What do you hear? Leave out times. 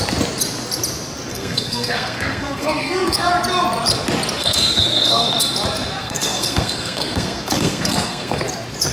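Basketball game sounds in a large hall: a ball bouncing on the court and players and spectators talking, with a few short high-pitched squeaks.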